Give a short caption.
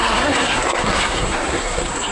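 River water sloshing softly around someone wading waist-deep, with a few small splashes.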